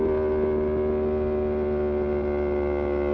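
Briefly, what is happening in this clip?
Aprilia Tuono V4 Factory V4 engine through an Arrow GP2 exhaust with the dB killer removed and the catalyst deleted, running hard.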